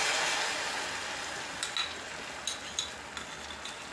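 Beaten egg mixture sizzling as it is poured into a hot, oiled square nonstick pan. The sizzle is loudest at first and slowly dies down, with a few light clicks about two and three seconds in.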